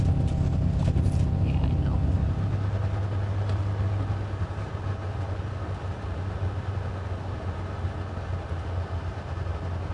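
Steady low rumble of a moving bus heard from inside the passenger cabin: engine and road drone, which turns quieter about three and a half to four and a half seconds in.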